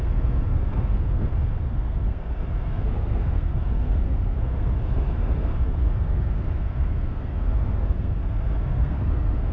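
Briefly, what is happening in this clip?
Steady wind rush on the microphone from an e-bike riding at speed, with tyre noise under it. A faint thin whine, probably from the 3000-watt electric motor, rises slightly in pitch as the bike gains speed.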